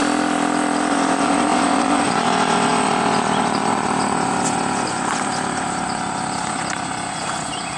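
A motor vehicle driving away down the road, its engine hum fading steadily, with a shift in pitch about two seconds in.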